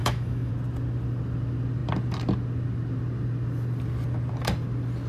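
Hard plastic PSA graded-card slabs clicking and tapping as they are set down and taken from a stack: a quick cluster of clicks near the start, two more a little after one and a half seconds in, and one near the end, over a steady low hum.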